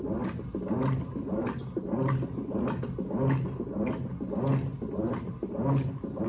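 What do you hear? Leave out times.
Electrolux LTA15 direct-drive top-loading washing machine agitating a full load of bedding and towels. The motor hums in short, evenly spaced strokes, with water sloshing in the tub.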